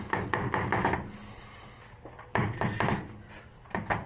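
Loose radiator fan shroud of a 1969 Chevy C10 knocking as it is shaken by hand: about half a dozen quick knocks in the first second, then another cluster of knocks about two and a half seconds in. The knocking comes from the shroud being poorly fastened at its lower mounts.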